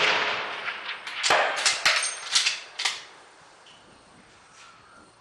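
A .300 Remington Ultra Magnum rifle shot with a long rolling report. About two seconds later comes a cluster of several sharp cracks and clanks.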